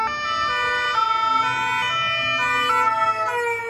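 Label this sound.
ambulance siren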